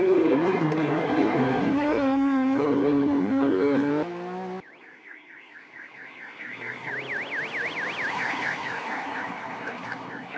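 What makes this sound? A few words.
race car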